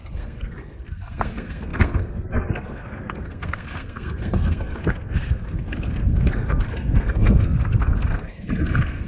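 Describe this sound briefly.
Mountain bike rolling over a rocky dirt trail: tyres crunching on dirt and stone, with many sharp knocks and rattles from the bike over the rocks and a low rumble underneath.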